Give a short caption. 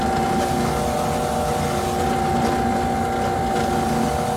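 Skil benchtop drill press switched on and running steadily, its motor giving a steady whine with a fixed pitch, as a hole saw is fed down into an aluminum panel. The hole saw clogs up with aluminum chips during the cut.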